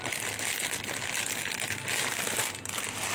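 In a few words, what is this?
plastic packaging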